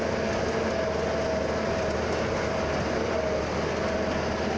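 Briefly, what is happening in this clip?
Truck engine running steadily while driving, heard from inside the cab, its note drifting slightly in pitch with no breaks.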